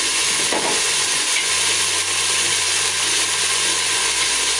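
Chopped onion frying in hot oil in a pot, a steady sizzle.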